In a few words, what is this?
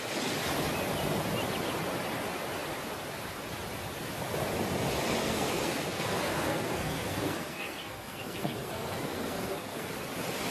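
ocean waves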